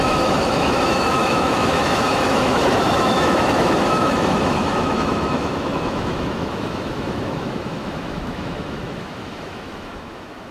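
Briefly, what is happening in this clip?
Amtrak California bilevel passenger train running across a steel trestle bridge.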